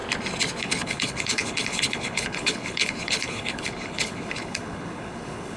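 Small threaded plastic knob being unscrewed by hand from the magazine lever of a Kalibrgun Cricket air rifle: a run of faint, quick clicks and scratches from the turning knob and fingertips on the metal plate, stopping about four and a half seconds in.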